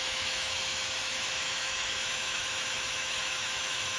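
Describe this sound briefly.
Motor-driven spindle turning a white plastic slug, with a rotary tool's cut-off disc held against it, both motors whining steadily with several high tones.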